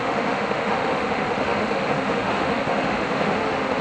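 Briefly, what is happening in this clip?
Fire truck's diesel engine running steadily at a constant speed, with an even drone that does not rise or fall.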